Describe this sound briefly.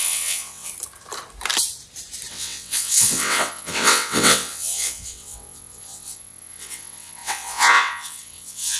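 Small plastic animal-shaped toy containers being handled and opened by hand.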